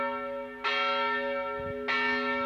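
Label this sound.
church bell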